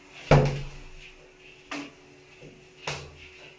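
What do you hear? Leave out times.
Scattered sharp knocks and clicks, about seven of them.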